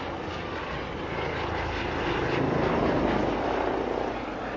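Low-flying REACH air-ambulance helicopter passing overhead: its rotor and engine noise grows louder to a peak about three seconds in, then fades.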